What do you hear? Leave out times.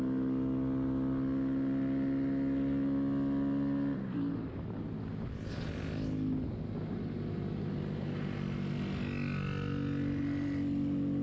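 Small 125 cc single-cylinder mini bike engine heard from the rider's seat, running at a steady cruising speed.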